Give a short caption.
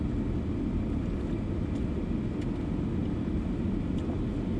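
Steady engine and tyre noise from inside a car cruising on an asphalt road, with a low even hum underneath.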